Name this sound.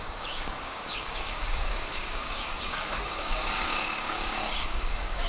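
outdoor ambience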